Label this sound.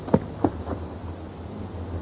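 car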